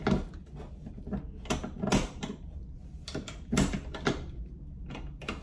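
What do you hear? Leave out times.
Irregular clicks, clacks and knocks as hands handle and adjust the metal frame and fittings of an unpowered thrusting machine, some in quick clusters.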